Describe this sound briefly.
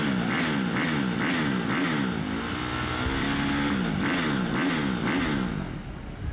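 Motocross bike engine being revved repeatedly, its pitch rising and falling in quick sweeps as the throttle is blipped over and over.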